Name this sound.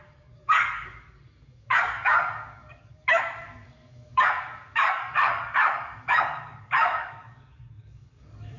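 dog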